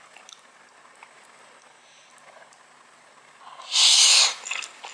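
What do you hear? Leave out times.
A person slurping and chewing instant noodles close to the microphone.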